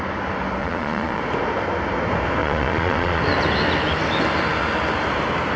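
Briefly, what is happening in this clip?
A steady mechanical rumble and hiss, of the kind that engines or traffic make.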